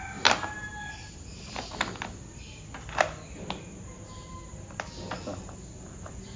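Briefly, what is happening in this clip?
Sharp metallic clicks from a cycling shoe's cleat snapping into and twisting out of a clipless SPD pedal, about eight irregular clicks. The unclipping is still stiff and hard.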